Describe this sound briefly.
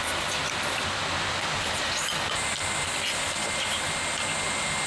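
A person eating: meat pulled apart by hand and chewed, with scattered short clicks from chopsticks, over a steady background hiss.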